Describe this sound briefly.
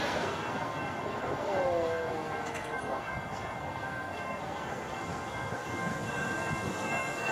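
CSX autorack freight train rolling away past the grade crossing, its wheels rumbling on the rails.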